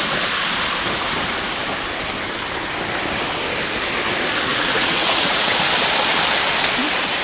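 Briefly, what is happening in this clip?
Steady rush of flowing water from a monsoon-fed jungle stream.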